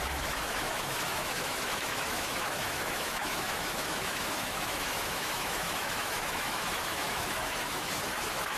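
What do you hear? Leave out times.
Steady heavy rain falling, a dense hiss with scattered sharper drop splashes.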